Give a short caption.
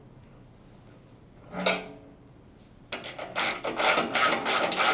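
Socket ratchet clicking in quick, even runs as it unthreads a small mounting screw.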